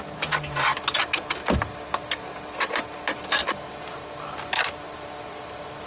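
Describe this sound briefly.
Scattered small metallic clicks and clinks as the spindle mount on a homemade CNC router's Z-axis is adjusted by hand while it is being levelled.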